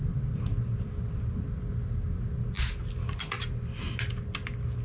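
Small metal clicks and light scraping as a 3 mm T-handle hex key backs out the pad-retaining bolt of a Shimano XT four-piston brake caliper. A sharp click comes about halfway through, then several more in quick succession, over a steady low hum.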